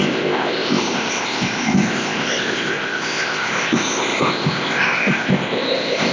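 Radio-controlled 2WD racing buggies running on an indoor track: their electric motors make faint wavering whines over a steady din, with scattered short knocks.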